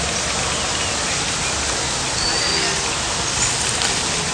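Steady outdoor background noise, an even hiss, with a faint short high chirp about halfway through.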